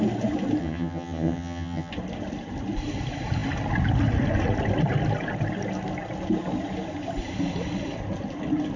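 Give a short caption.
Scuba regulator breathing underwater.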